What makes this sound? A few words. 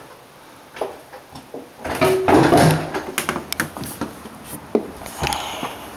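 door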